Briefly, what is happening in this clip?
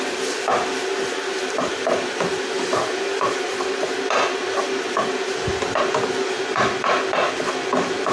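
Mince and onions sizzling in a non-stick frying pan while a wooden spatula stirs, scraping and tapping the pan in irregular strokes, over a steady low hum.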